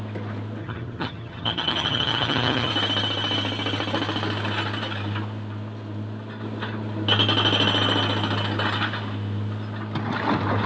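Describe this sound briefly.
Sany hydraulic excavator's diesel engine running with a steady drone, and a high hydraulic whine rising and falling in stretches as the boom swings.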